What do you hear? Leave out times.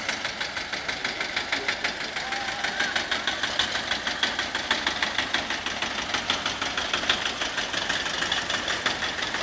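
Engines of old tractors running as they drive past one after another: a steady, rapid knocking putter.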